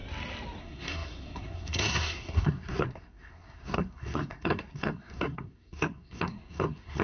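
Knife chopping ginger on a wooden cutting board, sharp even knocks at about three a second starting about two and a half seconds in, after a brief scrape.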